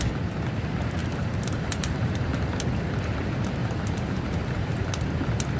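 Steady rain with scattered sharp drip-like ticks.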